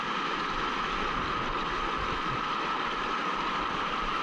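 Shallow creek water rushing over rocks, a steady even rush with no breaks.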